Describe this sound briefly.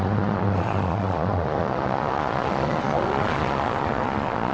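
Road traffic.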